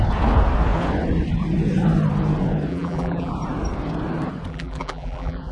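Road traffic: cars passing on a main road, one swelling louder around the middle.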